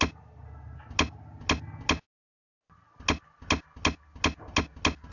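A handmade paper push-button toy clicking as its paper cube is pressed down into its paper box. There are four sharp clicks, a short pause, then seven quicker, evenly spaced clicks.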